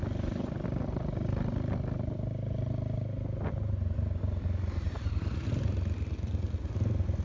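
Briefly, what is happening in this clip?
Motorcycle engine running with street traffic noise, a steady low drone.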